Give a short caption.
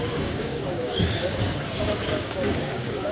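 Traxxas Slash RC short-course trucks running on an indoor track, with several sharp knocks as trucks hit the boards or each other, under voices in the hall.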